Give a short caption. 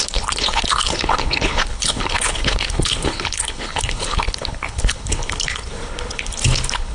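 Chewing squid ink pasta with shrimp up close: a dense run of irregular wet mouth clicks and smacks.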